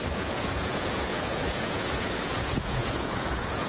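Sea surf washing and breaking on the shore, with wind buffeting the microphone.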